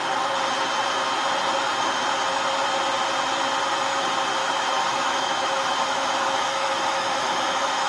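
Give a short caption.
Milky Plant plant-milk maker's motor spinning its blade to grind cashews with water.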